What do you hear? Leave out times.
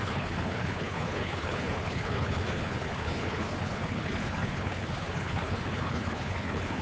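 Fire truck's diesel engine running steadily, a constant even noise with a low hum and no change throughout.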